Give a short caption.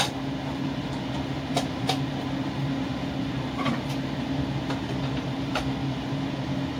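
Steady low hum of a running kitchen appliance or fan, with scattered faint clicks and ticks.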